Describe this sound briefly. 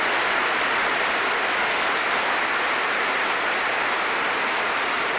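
A large audience applauding steadily, a dense, even clapping, heard on an old cassette-tape recording.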